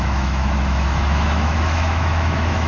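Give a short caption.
Heavy diesel earthmoving machinery running hard.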